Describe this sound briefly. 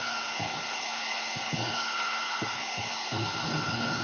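Miniature handheld vacuum cleaner's small motor running with a steady high whine that wavers a little in pitch, with irregular low knocks and scrapes as its nozzle is moved over crumbs.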